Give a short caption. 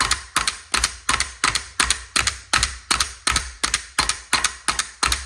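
The top of a Lead & Steel Pandora pistol red dot sight, mounted on the pistol, hammering a nail into a wooden block.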